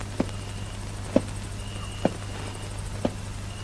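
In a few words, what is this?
footsteps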